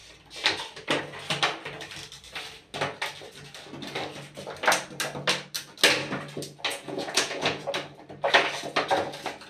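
Stiff plastic blister packaging and paper crinkling and crackling in the hands as they are handled and pulled open, with many irregular sharp crackles.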